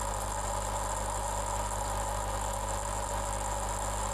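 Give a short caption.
Steady low hum with a faint even hiss, unchanging throughout.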